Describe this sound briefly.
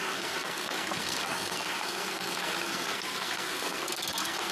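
Steady noise of a ride under way, with scattered sharp clicks.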